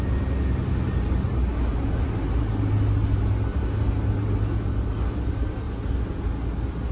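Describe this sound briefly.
Cabin sound of a New Flyer Xcelsior XDE60 articulated diesel-electric hybrid bus with a Cummins ISL9 diesel and Allison H 50 EP hybrid drive: a steady low engine and driveline hum that swells and eases a little.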